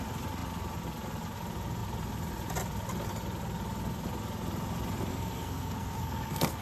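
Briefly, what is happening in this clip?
Off-road vehicle's engine running steadily at low speed, heard from the driver's seat as it drives along a rough dirt trail, with a steady whine above the engine drone.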